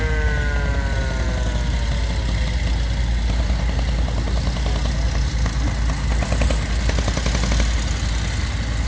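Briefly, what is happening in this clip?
Siren on a vintage US Army ambulance winding down.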